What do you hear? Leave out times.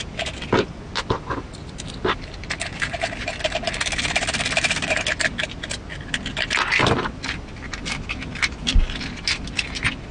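Small metal and plastic transmission parts being handled and fitted by hand: scattered light clicks and clinks, with a few stretches of faint scraping and rustling.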